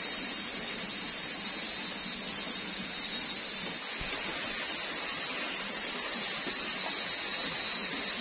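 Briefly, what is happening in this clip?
Night-time forest insect chorus: a steady, high-pitched, unbroken chirring over a softer even rushing noise.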